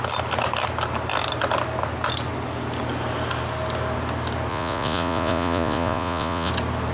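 A socket ratchet with a 10 mm socket clicks in short quick runs as it backs out the fuel-tank bolts on a Honda 2.3 hp four-stroke outboard. After about two and a half seconds it gives way to a few faint ticks.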